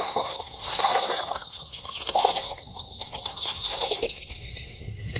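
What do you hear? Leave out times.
A burlap sack dunked in a plastic bucket of water and squeezed out.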